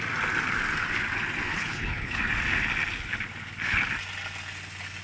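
Sand-and-water slurry gushing from a discharge pipe and splashing into a flooded mine pit, with the suction pump's engine running steadily underneath; the splashing swells briefly about four seconds in.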